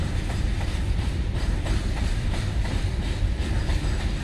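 Freight train's container wagons rolling across a railway bridge: a steady heavy rumble with repeated clacks of the wheels over the rail joints.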